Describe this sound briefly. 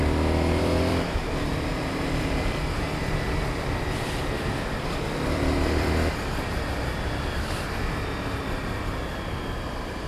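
Sport motorcycle engine running under way with wind rush, the engine note rising and falling as the throttle opens and closes.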